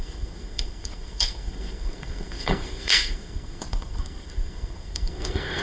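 Scattered faint clicks and taps of small hardware being handled: a screw being set into a motorcycle ignition lock housing and a cordless drill-driver's socket bit being fitted onto it. The sharpest click comes a little past three seconds in.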